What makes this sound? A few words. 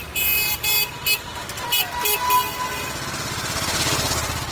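traffic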